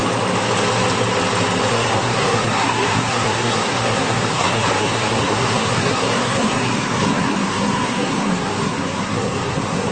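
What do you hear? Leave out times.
1957 Chevrolet pickup's engine idling steadily, with no revving.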